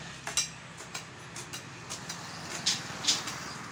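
A small engine running steadily at idle, with a few sharp chops of steel hoe blades striking the soil, the loudest a little before three and a half seconds in.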